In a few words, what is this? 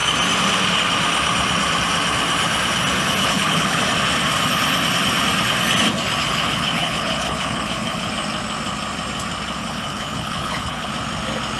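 truck engine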